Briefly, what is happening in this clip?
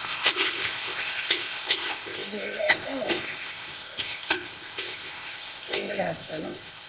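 Chopped onions sizzling in hot oil in a clay pot and being stirred.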